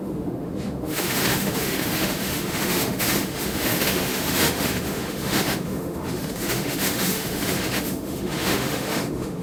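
Thin plastic carrier bag rustling and crinkling irregularly as hands open and go through it, starting about a second in, over a steady low hum.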